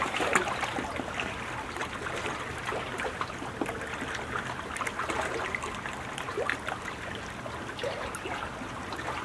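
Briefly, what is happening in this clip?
Steady rushing, splashing water noise from kayak paddles and hulls on the course, dotted with short crackles.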